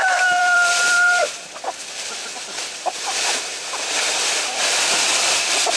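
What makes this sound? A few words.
chicken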